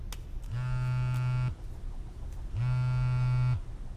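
A mobile phone buzzing for an incoming call: two identical one-second buzzes, two seconds apart.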